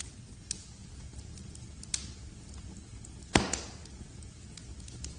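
Wood fire crackling in a fireplace: a low steady rumble with scattered small snaps, and one loud pop about three and a half seconds in.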